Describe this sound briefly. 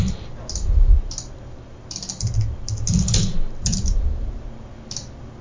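Computer keyboard keystrokes and mouse clicks, sharp and irregular, with a few dull low thumps among them.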